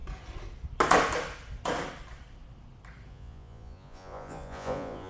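A skateboard clacking sharply onto a concrete floor twice, about a second in and again a second later, each hit echoing briefly. Its wheels then roll along the concrete toward the end.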